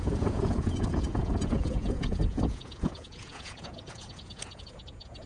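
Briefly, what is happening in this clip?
Paper being handled on the bed of an etching press: rustling and light irregular taps.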